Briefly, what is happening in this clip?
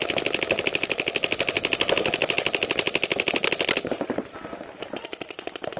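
Paintball markers firing rapid streams of shots.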